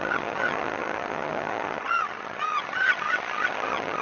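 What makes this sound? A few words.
flamingo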